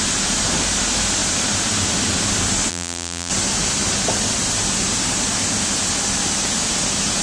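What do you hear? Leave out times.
Sawmill saw, driven by a large electric motor, running and cutting timber on the log carriage: a loud, steady noise with a strong high hiss.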